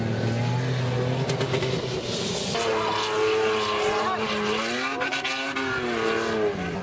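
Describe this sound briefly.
Toyota Land Cruiser 4x4 engines revving hard as they power across loose dune sand.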